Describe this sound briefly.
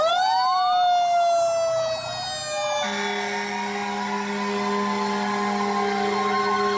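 Several fire engine sirens sounding at once as the trucks drive past. One wails and slowly falls in pitch while others yelp quickly.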